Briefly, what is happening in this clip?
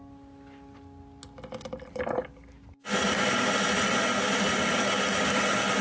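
KitchenAid Heavy Duty stand mixer running steadily, its beater mixing thick cheesecake filling in the steel bowl.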